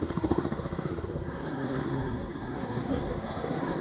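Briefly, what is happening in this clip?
Trail motorcycle engine running at low speed as the bike is ridden, heard close up from the bike itself.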